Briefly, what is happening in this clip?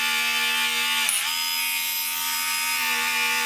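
Harbor Freight handheld rotary tool with a felt polishing bit, running with a steady high whine as it polishes a gold grill.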